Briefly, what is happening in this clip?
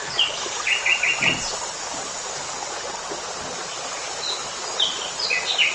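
Steady sizzle of sausage, onion and mushrooms frying in oil in a grill pan, with a few soft knocks of the spatula.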